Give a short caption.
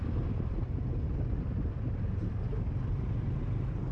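Suzuki GSX-R150 sport bike's single-cylinder engine running as the bike rides through city traffic, with the noise of surrounding traffic.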